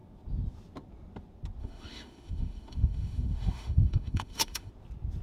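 Wind rumbling on the microphone in uneven gusts, with a few sharp clicks and a short squeaky glide a little over one and a half seconds in.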